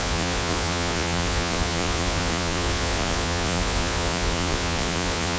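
Steady broadcast static: an even hiss of noise with no tones in it, at a constant level, standing for signal interference on the emergency broadcast.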